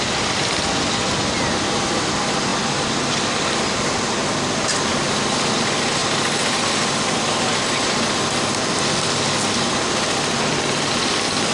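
Steady running noise of a slow-moving vehicle on a wet street, heard from aboard, with one sharp click about four and a half seconds in.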